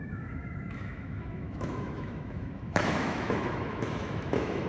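Badminton rally: sharp hits of rackets on a shuttlecock, with footfalls on the court floor, echoing in a large hall. A couple of faint hits in the first half, then from about three seconds in a quick run of louder hits about half a second apart.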